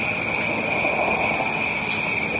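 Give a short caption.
Crickets trilling steadily in the background, one continuous high-pitched note that does not change.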